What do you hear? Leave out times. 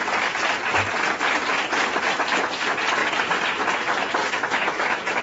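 An audience applauding.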